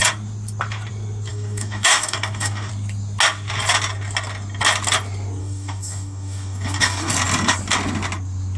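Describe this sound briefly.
Metal clicks, taps and rattles from a folding aluminium camping table's frame and poles as they are handled and pushed into place, with scraping and rubbing in between. A steady low hum runs underneath.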